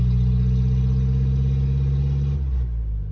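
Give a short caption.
Nissan 720 pickup's swapped-in Z24 four-cylinder engine, heard from inside the cab while driving.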